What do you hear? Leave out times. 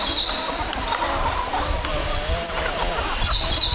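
A small bird chirping repeatedly in high runs of quick notes and short downward-sweeping calls, over the soft low clucking of foraging chickens.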